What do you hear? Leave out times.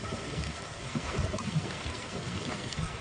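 Water sloshing and lapping against a small boat's hull at sea, with a low wind rumble on the microphone.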